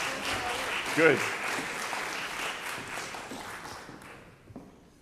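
Audience applauding in a hall, fading out about three and a half to four and a half seconds in. A voice rises briefly over the clapping about a second in.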